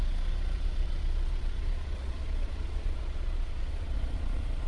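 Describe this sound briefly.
A steady low mechanical hum that does not change, with a faint hiss above it.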